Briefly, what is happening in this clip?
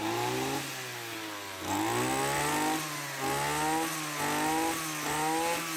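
Maruyama MBS320 brush cutter's 32cc two-stroke engine idling.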